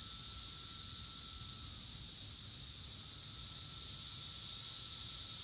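Chorus of periodical cicadas: a steady, high-pitched drone with no let-up.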